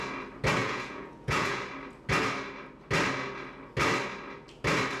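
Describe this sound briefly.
A fist pounding on a glass tabletop.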